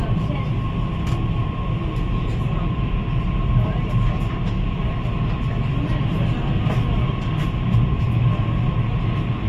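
Cabin noise inside a CR400AF-Z Fuxing high-speed train running at speed: a steady low rumble with a thin, constant high tone above it.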